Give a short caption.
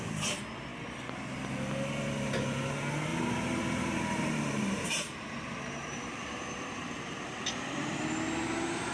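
Diesel engine of a fully loaded Hino 500 dump truck working down a steep, narrow dirt descent, its pitch rising and falling.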